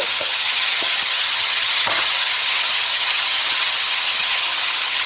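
Chopped pumpkin, carrots and potatoes sizzling in hot oil with frying onion in a pot: a steady hiss, with a few light knocks as the vegetables are tipped in and shift in the pot, one about two seconds in.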